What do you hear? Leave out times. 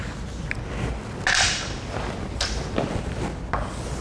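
Chalk tapping and scratching on a chalkboard as numbers and signs are written: a string of sharp taps with a few longer scratchy strokes.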